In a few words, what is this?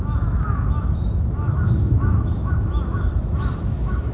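birds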